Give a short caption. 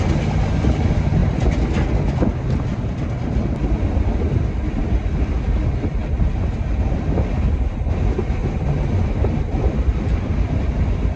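Ex-US military truck's engine running under way, with a heavy low rumble and road noise; the engine note steps in pitch a few times, as with throttle or gear changes.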